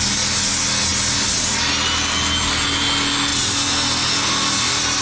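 Cordless angle grinder running steadily while sanding rotten wooden floor joists.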